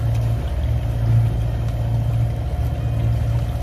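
Steady low drone of a boat's engine running under way at sea, even in level with no change.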